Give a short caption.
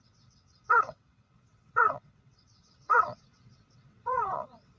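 A man imitating a grey francolin (teetar) by calling through his pinched nose, giving the male's fighting call.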